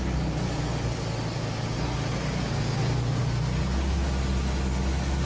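Volkswagen 1.9 TDI four-cylinder diesel engine of a home-built tractor running steadily under load at about 2000 rpm while pulling a three-furrow plough, heard from the cab.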